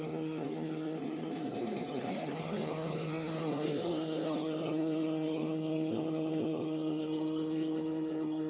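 Old combine running steadily as it harvests wheat, its engine holding an even pitch under a constant mechanical rush, growing slightly louder about halfway through as it comes nearer.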